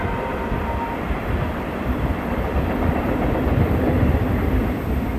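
A pair of 422 class diesel-electric locomotives running as they haul a train of oil tank wagons, a steady low rumble from their EMD two-stroke V16 engines. A thin, steady high tone sounds for about a second and a half near the start.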